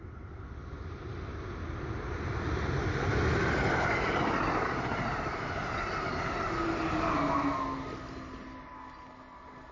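Amtrak Keystone push-pull train passing at close to 100 mph, a cab car leading and an electric locomotive pushing at the rear: a rush of wheel and air noise builds to a peak about four seconds in. A second swell follows as the locomotive goes by, with a whine that drops in pitch, then the sound fades as the train recedes.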